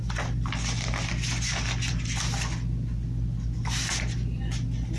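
Paper pages of a paperback picture book rustling as a child's hands flip through them, with a run of rustles in the first few seconds and a sharper page turn about four seconds in, over a low steady hum.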